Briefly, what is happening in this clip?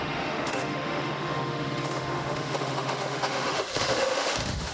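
Metra commuter train of bilevel cars with an F40PHM-2 diesel locomotive passing the platform at speed.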